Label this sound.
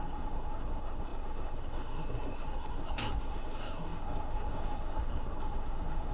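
room tone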